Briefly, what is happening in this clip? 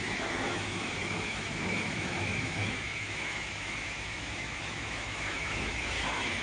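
High-pressure car-wash wand spraying a jet of water onto a car's wheels and body panels: a steady hiss of spray.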